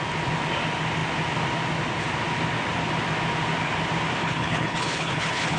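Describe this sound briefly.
Fire apparatus diesel engines and pumps running steadily.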